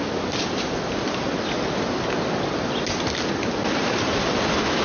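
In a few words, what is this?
stones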